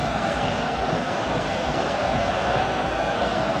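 Steady stadium crowd noise from the stands during live play.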